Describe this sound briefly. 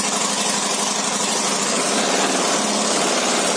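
Harley-Davidson Road Glide Custom's V-twin engine running on a chassis dynamometer.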